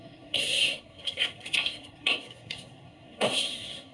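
A spoon scooping and scraping crunchy dry-fried tempeh and anchovy sambal into a container: a series of short, dry rustling scrapes with light clicks of the spoon, the loudest about half a second in and again near the end.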